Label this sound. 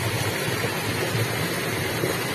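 rain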